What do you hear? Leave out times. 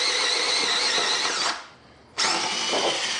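Cordless drill with a 1-1/4-inch Bosch spade bit boring through a wooden board, running with a steady whine.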